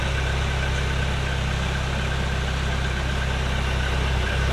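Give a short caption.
Propane-fuelled Hyster forklift engine idling steadily, with a thin steady whine above the engine hum. A few sharp clanks break in.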